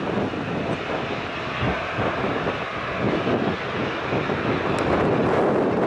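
Airliner engines running: a steady rushing jet noise.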